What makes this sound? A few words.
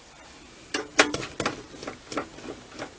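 screwdriver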